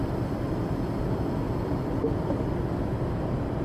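Steady in-cabin road and engine noise of a car moving in highway traffic, picked up by a dashcam, with one brief faint sound about two seconds in.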